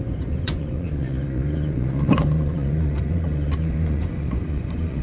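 Window-type air conditioner running after being plugged in, giving a steady low hum, with two sharp clicks under a second in and about a second and a half later.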